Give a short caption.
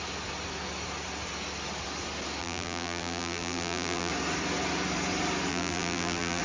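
CNC vertical milling machine running.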